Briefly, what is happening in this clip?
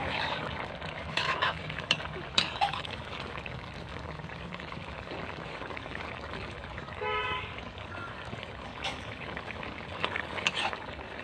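Fish curry simmering and sizzling in an aluminium wok, with a ladle scraping and clinking against the pan several times.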